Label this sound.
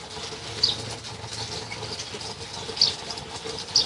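bird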